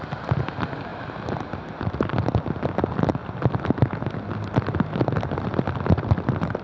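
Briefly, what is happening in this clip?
Heavy cloudburst rain falling onto a flooded street: a dense, steady patter of drops with many sharp, close drop hits.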